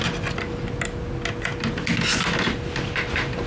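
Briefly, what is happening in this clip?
Scattered small clicks and short rustles of studio gear being handled, such as a cable being plugged into an external drive, over a faint steady hum.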